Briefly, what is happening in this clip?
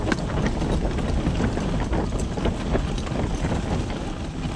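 Steady low wind noise on the microphone.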